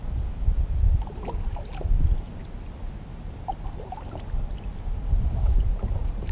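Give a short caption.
Paddling a small boat through shallow marsh water: uneven paddle strokes with splashes and drips off the blade, over a low, uneven rumble.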